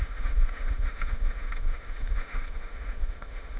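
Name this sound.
camera handling noise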